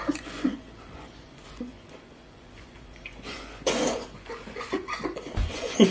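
A young man coughing in short noisy bursts while eating pizza, with the strongest bout about three and a half seconds in and more near the end.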